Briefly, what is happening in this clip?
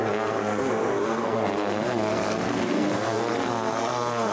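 Sidecar motocross outfits' engines revving hard, the pitch rising and falling again and again as the riders accelerate and back off around the dirt track.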